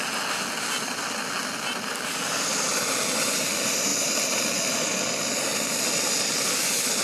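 Backpacking stove burner running with a steady rushing hiss, growing louder and brighter about two seconds in.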